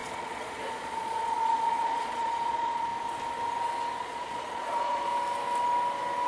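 Electric multiple unit local train pulling away, its traction motors giving a steady whine that climbs slowly in pitch over a hiss of running noise.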